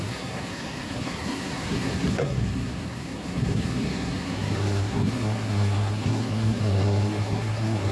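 Voices chanting together on one low, steady pitch, in long held phrases that stop for a few seconds early on and then resume, over a steady hiss of rain. A single sharp knock about two seconds in.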